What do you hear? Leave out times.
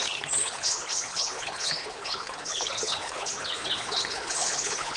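Many short, high chirps and twitters of juvenile brown-throated sunbirds (kolibri ninja, 'konin'), calling continuously over a steady trickle of water.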